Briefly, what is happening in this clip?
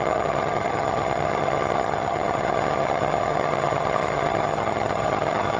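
Lewenstein Multilock 700de overlocker (serger) stitching the edge of a cloth.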